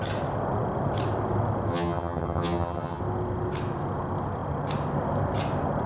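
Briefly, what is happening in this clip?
Small knife scraped down a ferrocerium (ferro) rod, striking sparks onto a bird-nest tinder bundle.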